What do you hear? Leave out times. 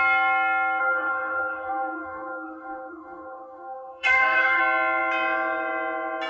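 Church bells being struck.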